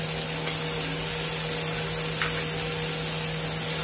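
Steady hum and hiss of a kitchen appliance, with soft stirring of an onion-tomato masala in a nonstick frying pan with a silicone spatula. A single light click about two and a half seconds in.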